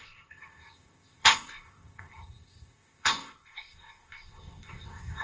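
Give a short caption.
Hammer striking a steel punch held against a steel tractor-frame bracket.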